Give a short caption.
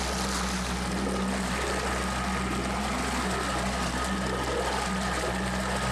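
Boat's outboard motor running steadily while under way, a constant low drone with a steady rush of noise over it.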